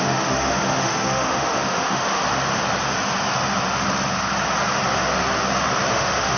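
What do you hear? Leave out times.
Four turboprop engines of a Lockheed C-130 Hercules running as it taxis.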